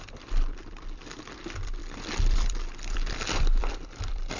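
Clear plastic wrapping crinkling and rustling as it is handled and pulled away, with a few louder crackles.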